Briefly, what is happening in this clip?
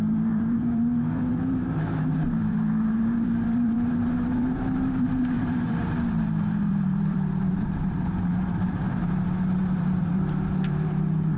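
Hornet-class race car's four-cylinder engine running hard around an oval, its pitch climbing on the straights and dropping back in the turns several times, with a few faint clicks.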